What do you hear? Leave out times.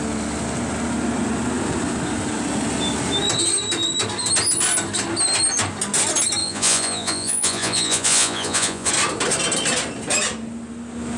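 Caterpillar 320D hydraulic excavator's C6.4 diesel engine running under load as the machine tracks onto a steel lowboy trailer.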